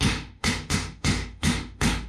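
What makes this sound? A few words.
angle grinder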